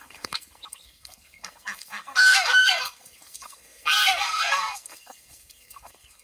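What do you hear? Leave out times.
Domestic geese honking in loud, separate calls again and again, with chickens clucking among them.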